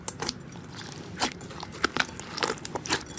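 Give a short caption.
Hands poking and squeezing a glossy pink slime, giving irregular sharp pops and crackles of trapped air.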